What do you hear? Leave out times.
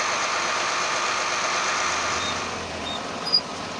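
Farm tractor engine running steadily beside a grain wagon.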